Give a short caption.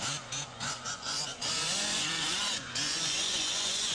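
Several radio-controlled buggies' small two-stroke engines revving, their pitch rising and falling over and over as the cars race and slide through sand.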